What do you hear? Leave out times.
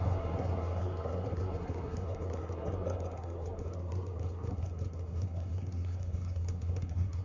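Drag racing car's engine running at a steady rumble.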